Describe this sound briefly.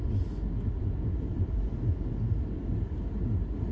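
Pickup truck being driven, heard from inside the cab: a steady low rumble of engine and road noise, with occasional faint clicks and rattles.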